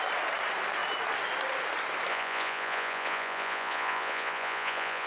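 Large seated audience applauding, the clapping slowly dying down.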